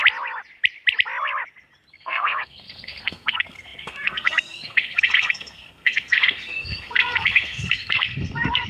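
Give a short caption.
Quails calling: many short, sharp call notes repeated in quick runs, several birds overlapping.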